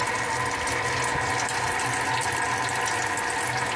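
Japanese lathe's open headstock gearbox running: gears and shafts turning with a steady mechanical hum while pump-fed lubricating oil streams from the oil lines and splashes over the gears. The oil pump is feeding normally.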